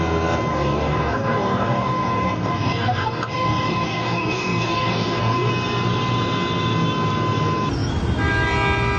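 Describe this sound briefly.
Vehicle horns sounding long and steady in a busy street, several at different pitches at once.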